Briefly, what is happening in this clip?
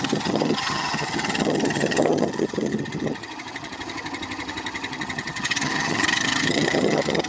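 Yamaha SR125's single-cylinder four-stroke engine running just after starting, idling unevenly with small surges of throttle.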